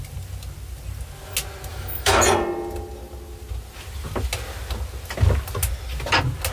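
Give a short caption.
Irregular knocks and clatters of split firewood and kindling being handled and loaded into a small steel wood stove.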